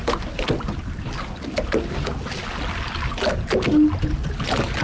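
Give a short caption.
Choppy sea water slapping against the hull of a drifting boat: irregular splashes and knocks over a low, steady rumble.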